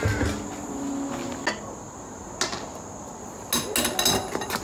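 Light metallic clinks and rattles as loose metal tools or parts are handled, with a quick cluster of them about four seconds in.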